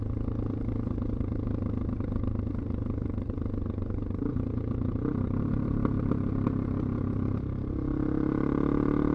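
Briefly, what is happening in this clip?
BMW F 650 GS single-cylinder engine breathing through a Scorpion slip-on exhaust, heard from the rider's seat while riding.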